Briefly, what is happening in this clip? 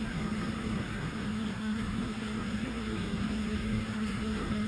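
A jet ski's engine runs at a steady cruising speed, giving a constant hum, over an even rush of water and wind.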